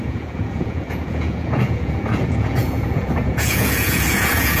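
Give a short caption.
Rail maintenance motor car running along yard tracks and passing close beneath, its rumble growing louder.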